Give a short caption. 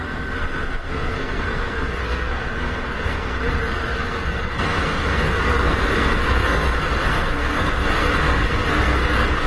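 Can-Am Renegade ATV running under way over a dirt forest track, its engine mixed with heavy wind rumble on the helmet camera's microphone.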